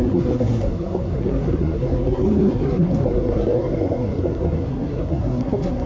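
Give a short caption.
Alstom X'Trapolis electric suburban train running on the line, heard from on board: a steady low hum and rumble with irregular knocks and clicks from the wheels on the track.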